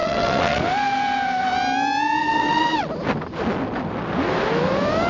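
FPV quadcopter's motors and propellers whining, heard from the camera on the drone. The pitch climbs steadily, drops away sharply about three seconds in as the throttle is cut, then sweeps back up near the end as the throttle is opened again.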